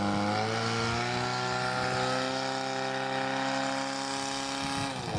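Portable fire pump's engine running hard at steady high revs, then dropping in pitch as it is throttled back near the end.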